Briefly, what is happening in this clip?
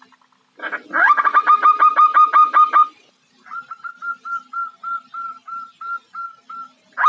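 Female zebra dove (perkutut) calling.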